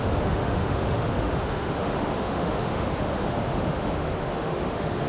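Steady rush of ocean surf and wind, an even roar with no distinct events.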